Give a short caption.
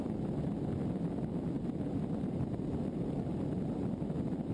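Bass boat running at speed on flat water: a steady, low rush of outboard engine, hull and wind noise that holds the same level throughout.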